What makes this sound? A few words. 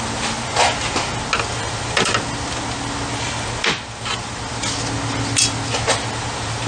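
fan shroud clips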